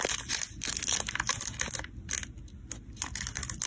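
Foil wrapper of a Pokémon card booster pack crinkling and tearing as it is pulled open by hand at the crimped top. The crackles are irregular, with a pause of about a second in the middle.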